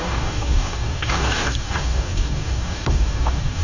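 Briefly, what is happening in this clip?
Push pole driving a flats skiff through shallow water, with a few sharp knocks of the pole against the boat and water splashing off the pole, over a low steady rumble.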